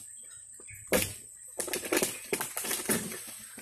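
A long pole-mounted harvesting sickle cutting into the crown of an oil palm: one sharp crack about a second in, then an irregular run of clicks and rustling of the palm fronds.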